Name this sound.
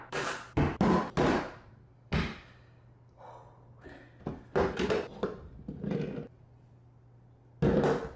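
blender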